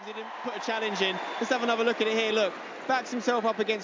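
Speech at a lower level than the talk around it: a man's voice commentating on the football highlights being played.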